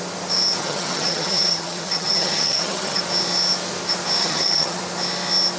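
Surface grinder running with a steady hum while its wheel grinds the end of a shaft turned by hand in an indexing fixture; the high-pitched grinding hiss comes and goes about once a second as the part rotates against the wheel. The broken-up contact is the sign that the shaft end has not yet cleaned up all the way.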